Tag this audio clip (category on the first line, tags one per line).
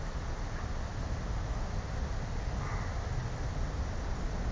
Soundscapes > Nature
alice-holt-forest
natural-soundscape
nature
raspberry-pi
phenological-recording
soundscape
meadow
field-recording